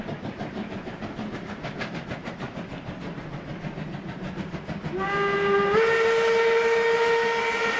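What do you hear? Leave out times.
Steam locomotives, led by DB class 64 tank engine 64 419, working hard with a rapid, even exhaust beat as they approach.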